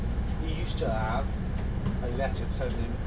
Ventnor, Isle of Wight, UK - conversation on bus about buses
Upper deck of no 3 bus West country holidaymakers discussing buses and the weather, ambient bus noise, H2n recorder
8 November